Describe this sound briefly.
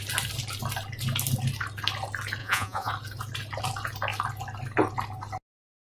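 Wooden spatula stirring soupy vegetable khichuri in an aluminium pot: wet sloshing and squelching with many light knocks and clicks, over a steady low hum.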